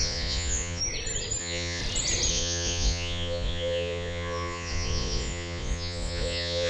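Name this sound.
birds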